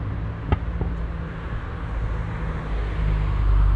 fahrzeugresonanzen in autotunnel unter gleisweg - hauptzufahrtsstrasse, mittags
soundmap nrw:
topographic field recordings, social ambiences
huelsenstrasse, tunnel